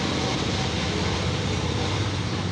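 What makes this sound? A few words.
vehicle engine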